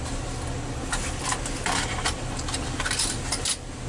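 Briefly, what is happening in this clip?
Small metal hand tools clinking as they are sorted through by hand: about a dozen light, irregular clinks over a steady low hum.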